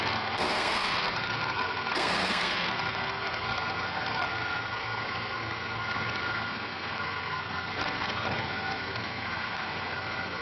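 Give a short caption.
Steady machinery running in a steel fabrication shop: a constant din with a low hum and several held tones.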